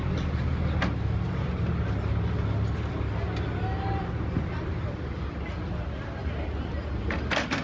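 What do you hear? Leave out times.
A vehicle engine idling, with scattered knocks and clatter of wooden planks being stacked onto a car's roof rack.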